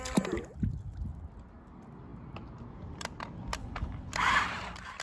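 A few light clicks and two short rustling, scraping noises near the end as small plastic and die-cast toy cars are handled.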